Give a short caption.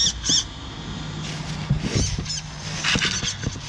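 Castle 3850kv brushless motor of an RC rock racer whining in short bursts of throttle, rising in pitch a few times, with scattered knocks and clatter as the truck's tyres and chassis bump over wooden slats.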